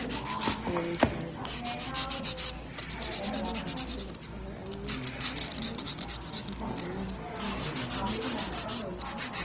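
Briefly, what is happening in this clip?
Hand nail file rasping back and forth on long stiletto acrylic nails in rapid, steady strokes, shaping them.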